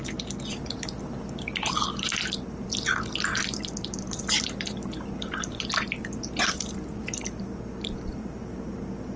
Stirring and simmering sauce on the stove. Tascam dr100 mkiii.
boiling, bubbling, cooking, hot, kitchen, sauce, simmering, stirring, stove, wet